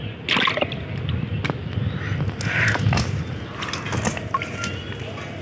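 A cast net is handled by hand on sandy ground among dry leaves: scattered rustling, scraping and small taps as the mesh is pulled and shaken to free caught fish. There are louder rustles just under half a second in and around two and a half seconds in.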